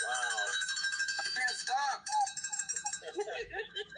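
A loud, bell-like ringing with many overtones, with a voice calling over it; it stops suddenly a little past two seconds in, leaving short voice sounds.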